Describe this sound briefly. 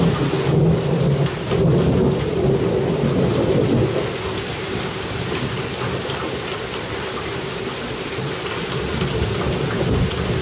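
Heavy rain falling steadily.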